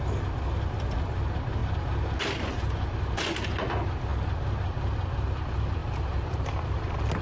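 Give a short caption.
Rear-loader garbage truck's diesel engine idling with a steady low rumble. Several sharp knocks and clatters come over it as trash is loaded.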